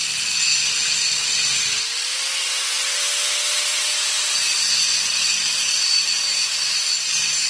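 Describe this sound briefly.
Angle grinder running without a break, its disc cutting into the steel mounting bolts of a school bus seat in three long passes.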